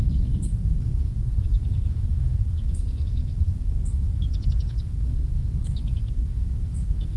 At the entrance to Grass Lake Sanctuary there is a large rock with the street address inscribed on it. These are sounds heard while sitting beside the rock. Birds, bugs and the occasional passing car.
WLD, phonography, Grass Lake Sanctuary